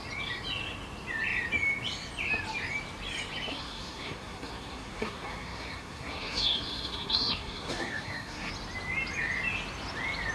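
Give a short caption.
Songbirds chirping and singing, many short calls overlapping, over a faint steady outdoor background.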